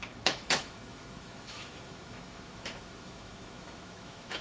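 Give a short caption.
Small sharp clicks and taps of a circuit board and its parts being handled and set down on a cutting mat.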